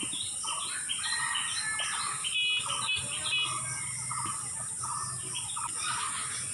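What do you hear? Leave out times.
Many small birds chirping in the trees, with a steady high-pitched hiss underneath.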